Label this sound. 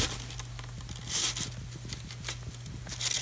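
newspaper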